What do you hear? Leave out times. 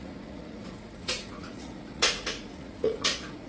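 Cookware knocking on a gas stovetop.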